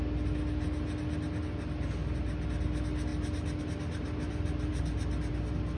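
Felt-tip marker scribbling rapidly back and forth on paper to color in a small area, many short scratchy strokes a second, with a steady low hum behind.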